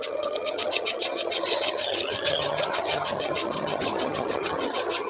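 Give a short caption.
Squirrel gnawing the hard shell of a small palm nut: a rapid, even run of dry rasping scrapes from its teeth, with faint bird calls behind.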